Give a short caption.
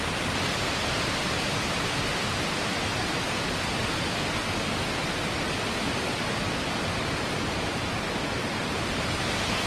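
Steady rush of a mountain waterfall pouring over rock and the fast stream below it, an even roar of falling water that does not change.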